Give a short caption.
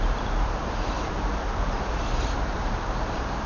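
Steady rush of flowing river water.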